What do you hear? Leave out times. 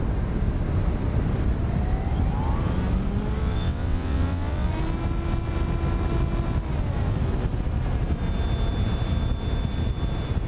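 FPV quadcopter's electric motors and propellers whining over heavy wind rush.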